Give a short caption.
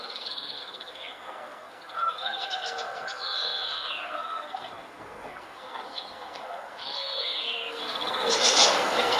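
Mixed birdsong: many short high chirps and whistles.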